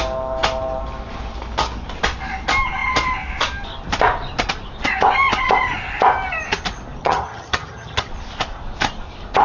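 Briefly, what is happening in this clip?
Cleavers chopping leafy greens on a wooden board.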